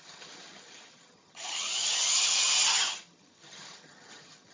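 Small electric epilator switched on: its motor whirs up in pitch, runs steadily for about a second and a half, then is switched off.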